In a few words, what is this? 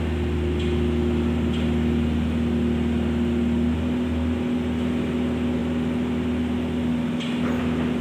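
excavator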